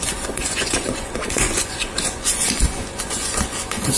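Cardboard retail box being worked open by hand: scattered small scrapes and clicks of card sliding and rubbing, the sharpest click about one and a half seconds in.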